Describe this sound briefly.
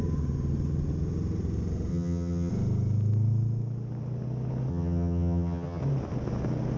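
Kawasaki Z650 motorcycle engine running at road speed with wind and road noise.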